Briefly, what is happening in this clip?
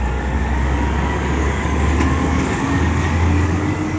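Diesel engines of Burrtec Amrep automated side-loader garbage trucks pulling away: a low rumble with a whine that rises in pitch.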